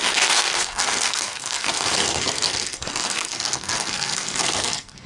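Clear plastic packaging crinkling and rustling as hands dig through a cellophane-wrapped diamond painting kit; it stops about four and a half seconds in.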